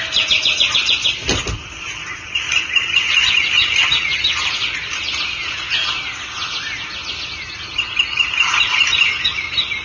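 Birds chirping in rapid, repeated trills, with a short knock about one and a half seconds in.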